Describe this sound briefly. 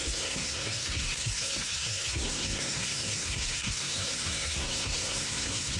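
Ghee-roasted semolina sizzling and bubbling hard in a frying pan the moment water hits the hot fat, a loud, even hiss.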